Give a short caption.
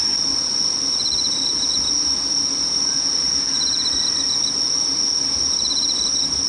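Night insects, crickets, keeping up a steady high trilling chorus.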